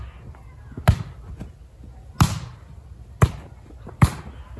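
A volleyball being hit back and forth in a rally: five sharp slaps of hands and forearms on the ball, about one a second.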